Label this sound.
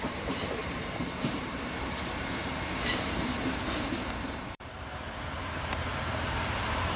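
train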